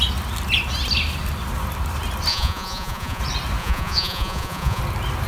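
Hoofbeats of a horse moving off across soft arena dirt over a steady low rumble, with short high chirps of small birds every second or so.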